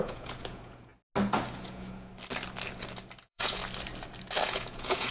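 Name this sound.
foil wrapper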